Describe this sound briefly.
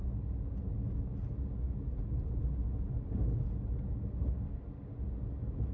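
Car driving on the road, heard from inside the cabin: a steady low engine and tyre rumble with a hum, and a few short, light knocks scattered through.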